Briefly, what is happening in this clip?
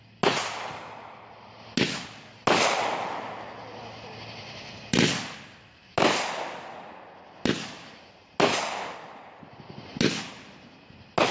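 Aerial fireworks exploding one after another.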